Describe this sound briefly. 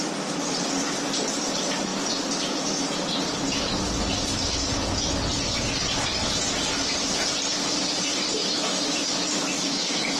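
Food frying in hot oil in a pan on the stove: a steady sizzle full of fine crackles, over a low steady hum.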